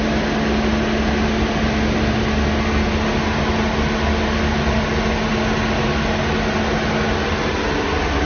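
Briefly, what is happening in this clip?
Interior running noise of an LM-68M3 tram in motion: a steady rumble and hiss from wheels on rails.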